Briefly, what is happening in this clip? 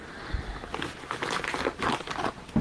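A soft plastic baby-wipes packet and nylon gear being handled: irregular crinkling and rustling with scattered crackles.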